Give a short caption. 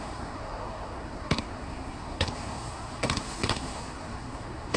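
Consumer fireworks going off: an irregular string of sharp cracks and bangs, sometimes several in quick succession, with a couple of brief faint whistles.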